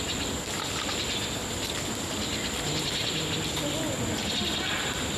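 Outdoor ambience dominated by a steady, high-pitched insect drone with faint pulsing chirps, and faint distant voices around the middle.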